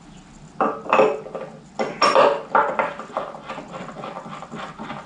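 Metal clinks and knocks from a screwdriver and the StarSense camera's mounting bracket on top of a Celestron EdgeHD 11 telescope tube as the bracket is screwed down. A few sharp clinks come in the first half, the loudest about two seconds in, then a run of small quick ticks as the screw is turned.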